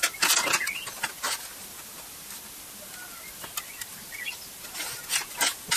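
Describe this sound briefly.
A steel rule sliding and clinking on a sheet of aluminium while a pencil scratches lines along it.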